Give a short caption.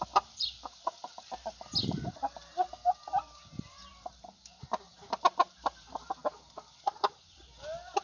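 A six-month-old Pintado-line cockerel clucking in short calls.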